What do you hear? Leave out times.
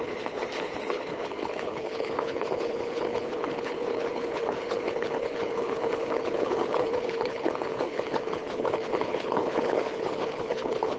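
Steady motor hum at an even pitch, with gravel and small stones crackling irregularly under the wheels of a vehicle rolling along a rocky dirt road.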